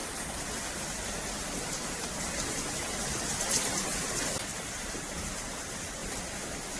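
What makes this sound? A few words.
rain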